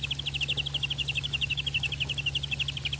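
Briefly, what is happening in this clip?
Juvenile (spotted, 'trotol') white-rumped shama calling: short clicks and falling whistled slurs.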